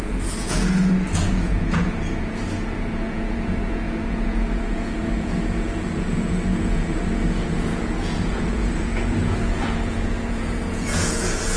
S-Bahnhof Sonnenallee, Neukölln, Berlin - station ambience
ambience at S-Bahn station Sonnenallee, Sunday afternoon
(Sony PCM D50, DPA4060)
Deutschland, European Union, 26 May